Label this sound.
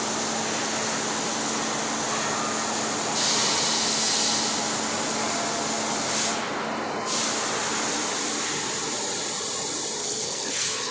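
rolling mill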